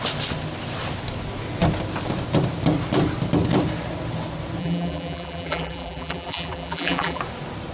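Kittens pawing and scrambling at a glass door, knocking and rattling it against its frame in irregular sharp taps, several in a cluster about one and a half to three and a half seconds in and more around six and a half seconds in.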